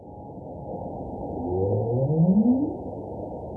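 Muffled, low noise that fades in, with one low call sweeping upward in pitch about one and a half seconds in.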